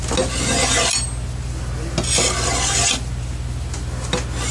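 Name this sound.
rubbing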